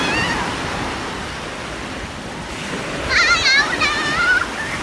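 Surf washing in on a sandy beach, with children's high-pitched wavering shrieks, a short one at the start and a longer burst about three seconds in.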